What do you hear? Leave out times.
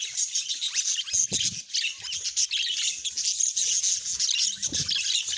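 A flock of budgerigars chattering continuously: a dense, busy mix of chirps, squawks and warbles from many birds at once.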